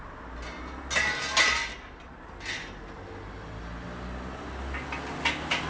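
Long metal poles clattering and knocking against each other as they are pulled out of a car's boot, in a few short bursts over a low steady rumble.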